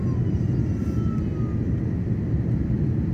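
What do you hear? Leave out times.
Steady low rumble heard inside the cabin of an Airbus A330-900neo on final approach: engine and airflow noise from its Rolls-Royce Trent 7000 turbofans and the air rushing past the fuselage. Faint voices come through here and there.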